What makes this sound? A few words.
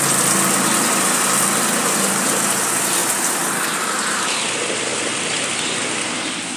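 rain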